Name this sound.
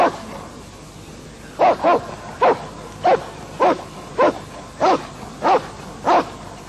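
dog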